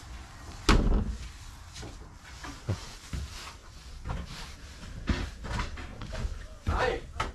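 A door in the trailer's bedroom being opened and shut: one sharp knock about a second in, then a few lighter knocks.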